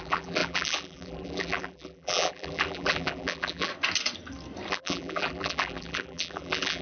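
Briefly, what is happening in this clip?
Noodles in spicy broth being slurped and chewed: a run of loud, wet slurps with clicks and smacks.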